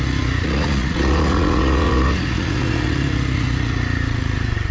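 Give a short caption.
Kawasaki KLX300R dirt bike's single-cylinder four-stroke engine running continuously, its note rising and falling again and again as the throttle is opened and closed.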